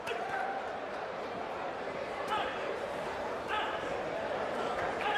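Arena crowd noise at a live boxing bout: a steady murmur with short shouts breaking out every second or two.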